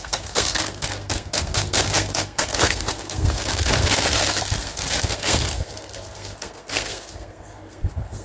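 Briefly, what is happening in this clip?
Thin clear plastic packaging crinkling and rustling under the hands, with rapid clicky crackles.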